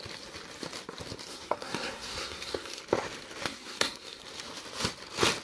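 Plastic mailer bag crinkling as it is pulled open by hand, with many small sharp crackles and a few louder ones near the end as the box inside is drawn out.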